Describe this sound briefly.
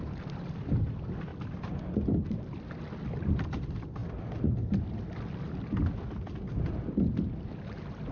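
Rowing boat under way.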